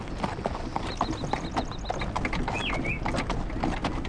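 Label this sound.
horse hooves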